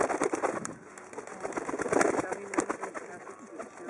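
A white dove flapping its wings close by, a rapid flurry of wingbeats in two bursts, one right at the start and another about two seconds in.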